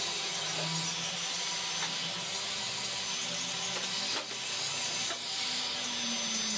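Electric heat gun blowing hot air into an aluminium scooter transmission cover to heat the bearing seats so the bearings can be removed: a steady hiss with a thin high whine, stopping about six and a half seconds in.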